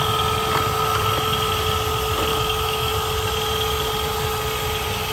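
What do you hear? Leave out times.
Remote-control toy excavator's electric gear motors whining at a steady high pitch as it lifts a toy car out of a pit, over a low rumbling hum.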